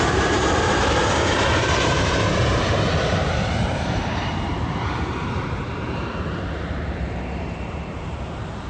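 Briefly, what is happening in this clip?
Airliner flying low past on its landing approach.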